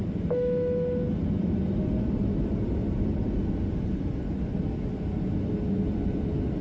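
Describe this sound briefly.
Inside the cabin of an Airbus A320 taxiing: a steady low rumble of the jet engines and the cabin.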